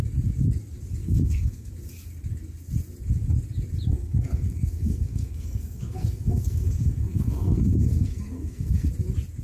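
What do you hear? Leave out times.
Puppies play-fighting on gravel: irregular scuffling and crunching of stones.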